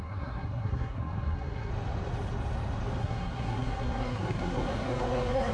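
A low, rumbling drone of a suspense film score, with held higher notes swelling in the second half.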